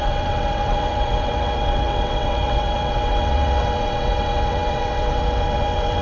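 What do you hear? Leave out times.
Canon Selphy CP1300 dye-sublimation photo printer printing.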